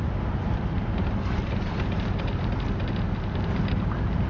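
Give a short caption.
Motor ship's diesel engine running with a steady low drone, under a constant rush of wind on the microphone and water along the hull.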